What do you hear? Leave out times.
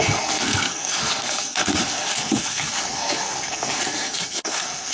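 Irregular hollow knocks and scuffs of a small child clambering about inside a plastic kayak, with a couple of short wordless voice sounds.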